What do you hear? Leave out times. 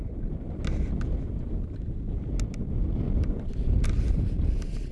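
Airflow buffeting the camera microphone during a paraglider flight: a loud, rough wind rumble that rises and falls, with scattered light clicks.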